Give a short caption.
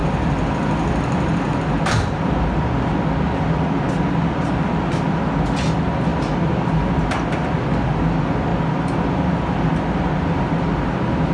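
Steady drone of a paint spray booth's ventilation fans running, with a faint hum.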